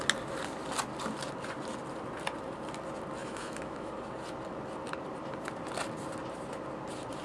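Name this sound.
aluminum foil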